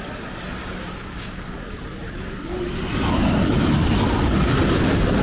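Small waves breaking on the beach and washing up the sand: a soft, low rush at first, swelling about halfway through into a loud, steady rush of surf.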